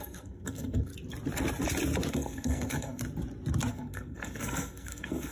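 Frozen crab legs being handled in a plastic container in a stainless steel sink: irregular clicks and clatters of shell against plastic, over light running water from the tap.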